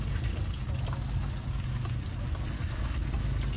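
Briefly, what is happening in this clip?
Garlic chive cakes shallow-frying in a pool of oil on a wide, flat round pan: a steady sizzle full of fine crackles.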